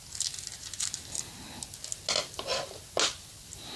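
Thin plastic bag crinkling as it is cut and pulled open with scissors. There are two sharp clicks about two and three seconds in, and a soft rustle near the end.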